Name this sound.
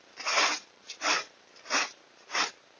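rake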